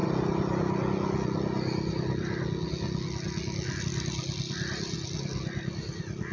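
A low steady rumble with faint crows cawing about once a second from about one and a half seconds in.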